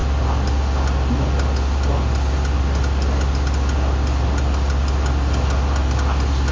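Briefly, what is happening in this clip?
Electrodynamic vibration test table running a random vibration test with a cardboard box on it: a steady, loud low hum with a constant hiss and faint irregular ticking over it.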